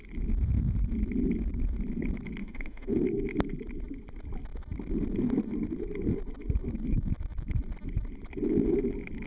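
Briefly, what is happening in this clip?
Muffled, surging underwater rumble and water movement, picked up by a camera submerged in the sea.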